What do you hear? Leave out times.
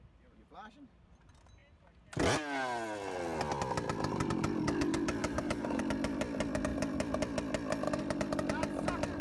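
Two-stroke chainsaw running at a steady high speed.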